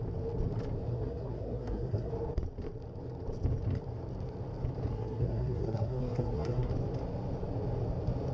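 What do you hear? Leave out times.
Steady rumble of wind and road noise on an action camera mounted on a moving bicycle, with tyres rolling over pavement.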